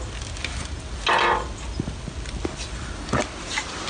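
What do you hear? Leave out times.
A claw hammer knocking nails into a plywood box.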